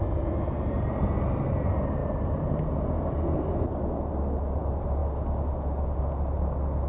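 Slow traffic on a snow-covered street: car engines and tyres running through packed snow, under a steady low rumble.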